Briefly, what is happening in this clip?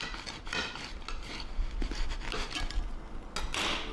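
Knife sawing through the crisp crust of a freshly baked white loaf, a run of short crunching and scraping strokes with the blade knocking on the plate.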